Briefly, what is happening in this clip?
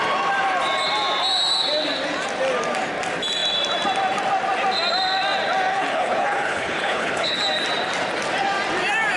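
Crowd noise in a large hall: many overlapping voices of spectators and coaches talking and calling out. Four short, high, steady whistle tones sound at intervals, typical of referees' whistles on the wrestling mats.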